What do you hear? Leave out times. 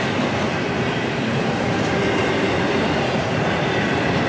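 Double-stack intermodal container well cars of a freight train rolling past at close range: a steady rumble and rattle of steel wheels on rail, with a faint high squeal coming and going.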